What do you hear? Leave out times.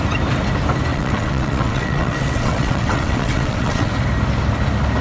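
Steam whistle blowing about five toots over the steady low rumble of a J.I. Case steam traction engine driving past.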